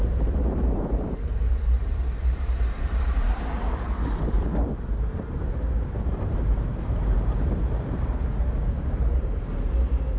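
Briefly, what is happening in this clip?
Wind buffeting the microphone over the rumble of an all-terrain electric skateboard rolling at speed, with a faint steady whine.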